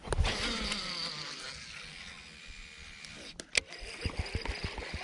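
Insects droning steadily in a high, even hum. There are a couple of sharp knocks at the start and again about three and a half seconds in, then a run of low, irregular thuds from about four seconds on.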